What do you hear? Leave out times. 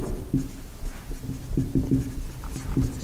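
Dry-erase marker writing on a whiteboard: a faint string of short, irregular strokes as the letters are drawn.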